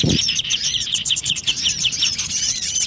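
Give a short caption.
Dense, noisy chorus of many small songbirds chirping and twittering rapidly over one another: a bird-lure (pikat) recording meant to call wild birds down.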